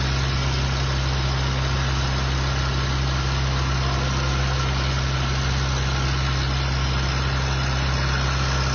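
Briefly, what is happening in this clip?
Fire truck's engine running steadily at a fixed speed beside the hose lines, a constant low drone that doesn't change.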